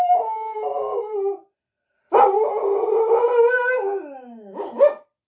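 Black-and-tan local-breed dog howling with its muzzle raised: two long howls, the second sliding down in pitch near its end and closing with a short rising cry.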